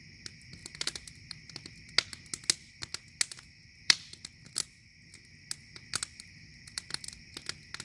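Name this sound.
wood fire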